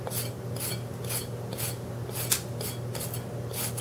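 Vegetable peeler scraping down a raw carrot in repeated short rasping strokes, about two a second.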